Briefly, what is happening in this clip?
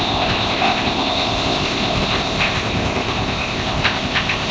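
Big Thunder Mountain Railroad mine-train roller coaster running along its track with a steady rattle and clatter of wheels and cars.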